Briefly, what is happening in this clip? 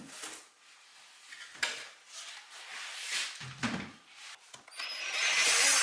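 Workshop sounds of an old wooden chair being taken apart: irregular knocks, scrapes and clicks of the wooden frame, metal brackets and hand tools.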